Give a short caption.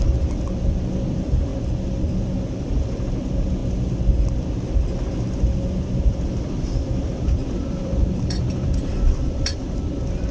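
Cabin noise of a jet airliner taxiing after landing, heard from a window seat: a steady low rumble with a faint hum that comes and goes.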